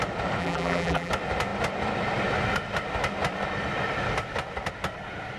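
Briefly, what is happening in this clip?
Steam locomotive passing at speed with a train of coaches.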